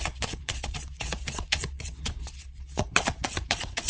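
A tarot deck being shuffled by hand: a quick, irregular run of soft card clicks and flicks.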